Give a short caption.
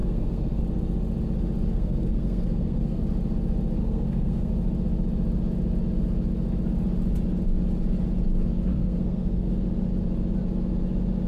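KiHa 182-508's DML30HSJ direct-injection 12-cylinder diesel engine (550 PS) running at full power in torque-converter drive as the railcar accelerates. It is heard as a steady, loud drone inside the passenger cabin.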